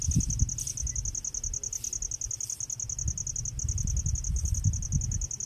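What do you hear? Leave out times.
An insect trilling steadily in a high, rapid pulse, breaking off briefly a few times, over a low, uneven rumble.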